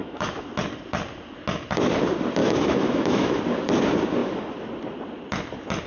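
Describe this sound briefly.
A 100-shot firework battery firing.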